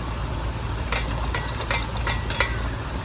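Insects trilling steadily, with a run of five sharp metallic clicks from about half a second in as a kerosene pressure lantern is worked by hand; the lantern will not light, and its tank is thought to be short of pressure.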